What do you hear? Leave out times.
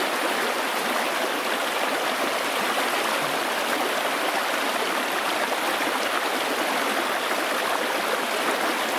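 Shallow rocky stream rushing steadily over and around stones.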